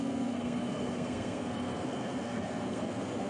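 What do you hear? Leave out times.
Rollback tow truck's engine running with its hydraulics engaged, a steady loud mechanical hum as the flatbed tilts and slides back toward the road.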